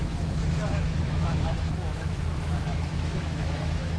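Sportfishing boat's engines running steadily under way, a loud, even low drone, with the rush of water in the wake.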